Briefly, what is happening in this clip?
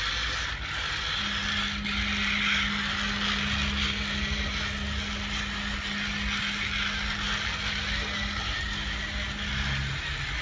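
Small plastic-tracked RC tank chassis driving: its little electric gear motors whine and the tracks clatter.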